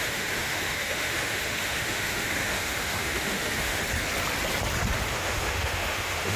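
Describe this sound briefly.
Shallow, muddy stream flowing steadily over a gravel bed.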